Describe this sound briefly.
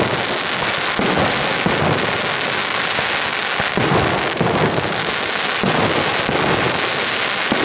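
Aerial fireworks display.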